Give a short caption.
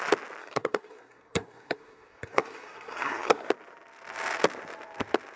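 Aerial fireworks display: a rapid, irregular series of sharp bangs from shells launching and bursting.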